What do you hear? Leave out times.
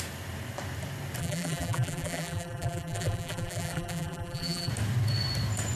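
Typing on a computer keyboard: irregular clicking keystrokes over a low steady hum.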